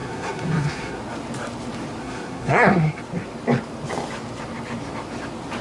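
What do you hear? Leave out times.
Two dogs, an Old English Sheepdog and a chocolate Labrador Retriever, play-wrestling and mouthing each other.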